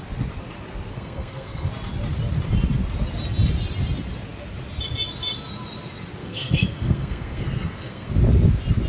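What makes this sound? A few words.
wind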